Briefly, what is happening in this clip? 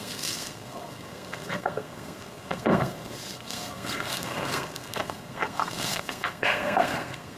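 Scattered small clicks, taps and rustles of a plastic water bottle and its cap being handled while glitter is added.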